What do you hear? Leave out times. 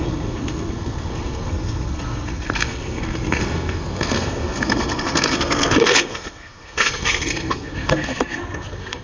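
A car driving past on the street.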